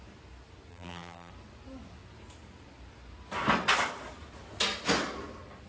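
A heavy barbell back squat being finished and racked. There are two pairs of loud, short bursts, one about three and a half seconds in and one about four and a half seconds in, as the lifter stands up and walks the loaded bar back into the rack.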